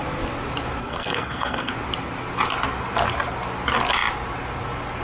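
Small handling sounds of a pen and a paper notebook on a desk: a handful of short light clicks and brief rustles, scattered irregularly, over a steady low hum.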